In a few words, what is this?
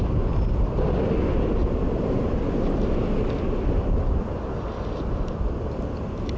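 road traffic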